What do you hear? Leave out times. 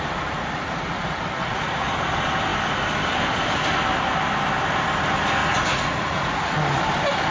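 Fire engine's diesel engine running at idle.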